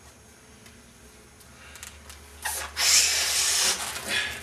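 A long twisting balloon being inflated: a rush of hissing air for about a second and a half, starting a little past the middle, with a shorter puff of air just after.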